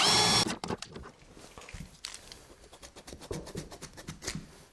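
A cordless drill runs in one short burst of about half a second, its whine rising as it starts and falling as it stops, while pre-drilling a pilot hole in a wooden board so that the board does not split. Scattered light clicks and rustling of handling follow.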